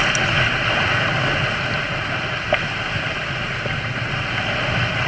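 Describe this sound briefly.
Water washing steadily along a kayak's hull as it glides across the lake, with a few faint ticks.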